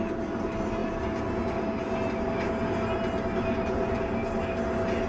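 Engine and road noise of the armoured tornado intercept vehicle, heard inside its steel cabin as it drives: a steady drone with a constant whine and small rattles throughout.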